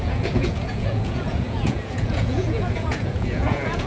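Busy street-food market ambience: many people talking in the background over a steady low rumble, with a few short clicks and knocks.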